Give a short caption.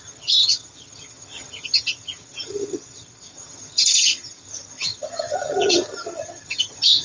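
Small birds chirping: short, high calls scattered irregularly, a few louder ones standing out.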